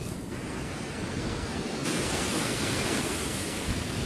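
Ocean surf breaking and washing up the beach, a steady rushing that swells a little louder about two seconds in, with wind rumbling on the microphone.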